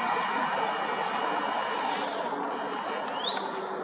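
Steady background noise of a city street with distant traffic, and a single short rising bird chirp about three and a half seconds in.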